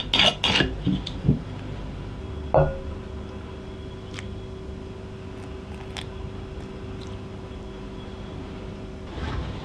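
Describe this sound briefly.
Metal utensils against a glass mixing bowl. A quick run of taps and clinks comes first.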